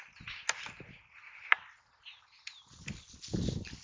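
Soft thumps and a few sharp taps on dry, clumpy soil as a freshly landed fish lies on the ground and is grabbed, the heaviest thumps coming about three seconds in.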